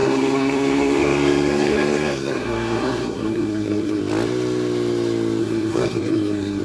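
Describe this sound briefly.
Tao Tao DB17's 125 cc single-cylinder four-stroke engine being ridden and accelerating, its pitch climbing and dropping back at each upshift.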